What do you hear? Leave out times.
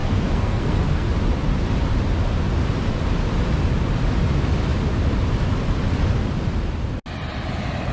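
Steady rushing of a whitewater mountain river.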